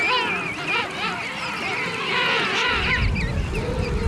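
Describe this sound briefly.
A crowd of king penguin chicks and adults calling at once: a steady chorus of many overlapping, wavering calls.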